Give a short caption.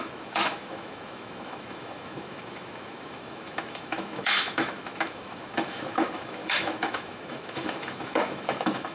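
Irregular clicks, taps and knocks of a Samsung NP305E7A laptop's plastic case and small tools being handled during disassembly.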